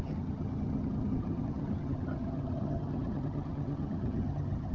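UAZ-452 'Bukhanka' van's four-cylinder petrol engine running steadily as the van drives slowly past on wet asphalt.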